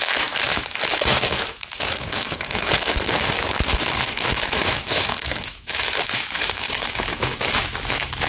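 Thin plastic packets of diamond-painting gems crinkling and rustling as they are handled, with short pauses about one and a half seconds in and about five and a half seconds in.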